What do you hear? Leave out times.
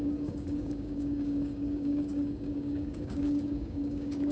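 Airliner cabin noise while taxiing.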